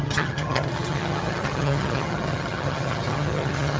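Eggs frying on a flat steel griddle: a steady sizzle over a low rumble, with a quick run of sharp metal clicks about half a second in from a spatula striking the griddle.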